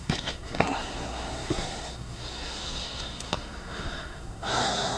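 Soft handling sounds as a man finds his place in a Bible: a few light clicks and faint rustles of paper, with a short breath through the nose near the end.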